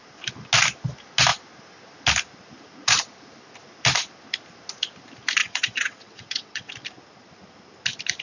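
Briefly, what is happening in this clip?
Computer keyboard typing in irregular bursts of quick keystrokes with short pauses between them.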